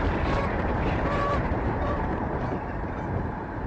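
Steady wind and road rush on a camera mounted on the front of a moving car, with two faint short honks from a Canada goose flying alongside, about half a second and a second in.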